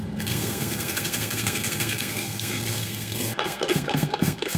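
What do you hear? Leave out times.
A toothbrush scrubbing a plastic dishwasher vent in a stainless steel sink in quick repeated strokes.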